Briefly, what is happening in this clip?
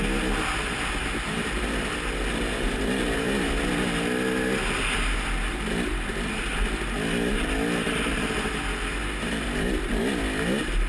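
Off-road motorcycle engine revving up and down repeatedly, its pitch rising and falling with throttle and gear changes, over a steady rushing noise with some clatter.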